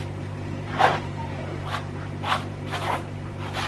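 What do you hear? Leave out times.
Paintbrush loaded with thick paint stroking across a canvas: about ten short brushing scrapes at irregular intervals.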